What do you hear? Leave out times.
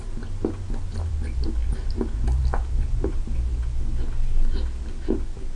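A person chewing moist edible clay close to the microphone: soft, sticky mouth sounds with irregular small clicks and no crunch. The clay is wet and stretchy, and it does not squeak.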